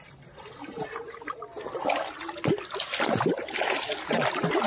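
Shallow river water splashing and trickling around a hand-hauled shrimp drag net, quiet at first and then louder, irregular splashes from about one and a half seconds in.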